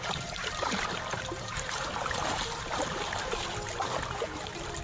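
Wooden paddle stroking through seawater beside an outrigger boat, with splashing and trickling water at each stroke.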